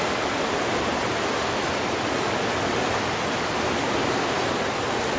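Steady rushing and churning of water in an indoor paddling tank, stirred up by several paddlers stroking together.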